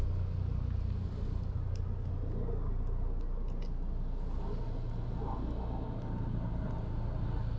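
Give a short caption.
Steady low rumble of road traffic.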